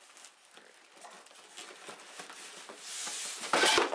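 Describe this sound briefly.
Plastic wrapping and hard foam packing crinkling and rubbing as a boxed scroll saw is handled.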